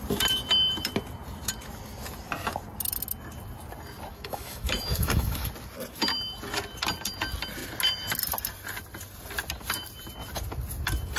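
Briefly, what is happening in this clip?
Metal hand tools and engine parts clinking and tapping during work on a car engine.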